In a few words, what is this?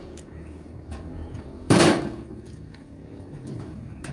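power tool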